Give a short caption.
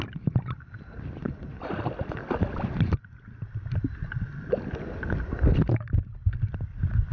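Muffled water sloshing and rumbling around a camera held underwater.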